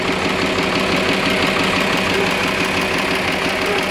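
A large engine idling steadily.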